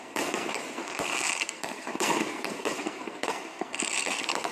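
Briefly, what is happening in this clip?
Aerial fireworks going off near and far: an irregular stream of sharp bangs and pops over a continuous background of more distant bursts.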